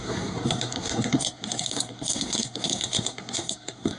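Light, irregular clicking of a plastic action figure's upper-arm joint being twisted by hand, the clicks coming thicker in the second half.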